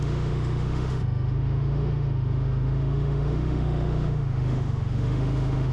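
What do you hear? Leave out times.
Small motorcycle engine running at raised revs, its pitch rising and falling.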